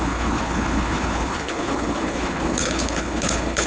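A steady low hum, then a quick run of light, sharp clicks and taps starting a little under three seconds in, the last one the loudest.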